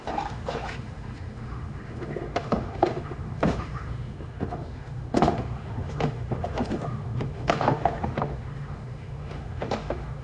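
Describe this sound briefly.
Water splashing and sloshing in a plastic tub as a flexible LED light strip is lowered in by hand. There are repeated small splashes and knocks, with a steady low hum underneath.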